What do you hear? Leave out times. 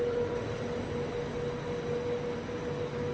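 Trenitalia Intercity passenger coaches rolling past along the platform: a steady rumble of wheels on rail with a constant whining tone throughout.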